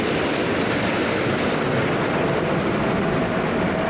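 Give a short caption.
Airbus A380 with four Engine Alliance GP7200 turbofans on final approach, passing low overhead with a steady engine noise.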